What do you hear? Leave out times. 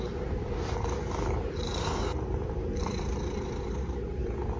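Domestic cat purring steadily and quietly.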